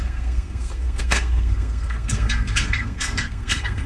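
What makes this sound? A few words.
sandpaper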